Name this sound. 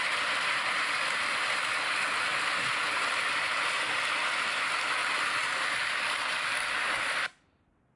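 fountain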